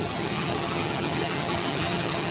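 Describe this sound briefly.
Steady low engine drone: a constant hum with a few steady higher tones above it and an even noisy wash, at unchanging speed, as of a boat engine idling.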